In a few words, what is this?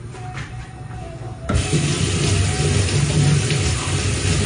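water tap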